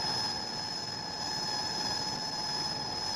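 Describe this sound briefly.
Cicadas droning steadily with a dense high buzz.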